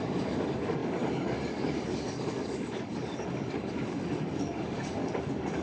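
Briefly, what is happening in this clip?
CTA 'L' rapid-transit train running past on the rails, a steady loud rumble with rapid clicking of the wheels over the rail joints.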